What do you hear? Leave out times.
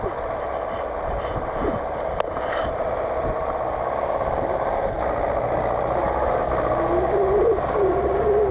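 GAZ-66 off-road truck on oversized tyres driving through deep snow, its engine running and getting steadily louder as it nears.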